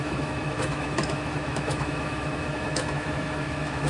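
A few light clicks and taps of small brass and steel model steam engine parts being handled and set down on a workbench, over a steady background hum.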